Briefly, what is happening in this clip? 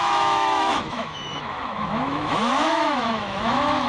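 FPV racing quadcopter's four Lumenier 2204 2300kv brushless motors spinning three-blade props, whining in pitch that swoops up and down constantly as the throttle is punched and cut through flips and dives, over a steady rush of air.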